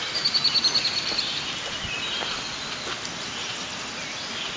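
Outdoor ambience by a pond: a bird gives a rapid, high-pitched trill near the start, followed by a few fainter chirps over a steady quiet background.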